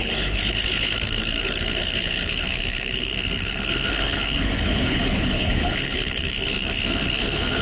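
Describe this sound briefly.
Motorcycle engine running at speed on a pursuit, its pitch rising and falling with the throttle, under a steady high hiss.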